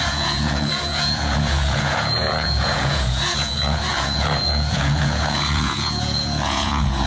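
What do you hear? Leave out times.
Align T-REX 700E electric RC helicopter flying aerobatics: its rotor blades and motor run continuously, the pitch rising and falling as it swoops and turns.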